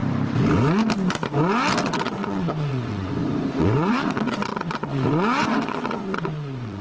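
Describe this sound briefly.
Lamborghini Huracán LP610-4's 5.2-litre V10 with the optional racing exhaust, idling and blipped to short revs in Strada mode, in which the exhaust bypass valve opens only above 4,200 rpm.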